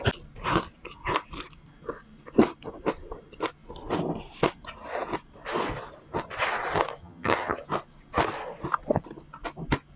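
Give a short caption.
Close-miked crunching and chewing of a mouthful of crushed, powdery ice coated in matcha powder: a fast, irregular run of sharp crunches mixed with softer grinding.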